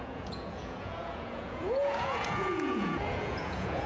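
Basketball dribbled on a hardwood gym floor amid spectator noise. About two seconds in, loud drawn-out shouts from the crowd rise and fall.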